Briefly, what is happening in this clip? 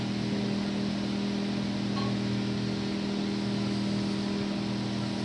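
Electric blower running steadily: a constant hum with a rush of air.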